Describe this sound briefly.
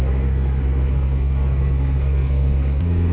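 A car driving on the highway: a steady low engine drone with road rumble.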